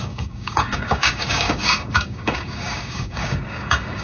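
Gloved hands handling a tape measure on the plastic back of a Starlink dish: faint rubbing and sliding with a few light clicks and taps.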